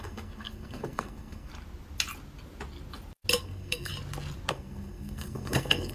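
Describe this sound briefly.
Knife and fork clinking and scraping on a plate as toast is cut, in a few scattered sharp clicks, with faint chewing in between.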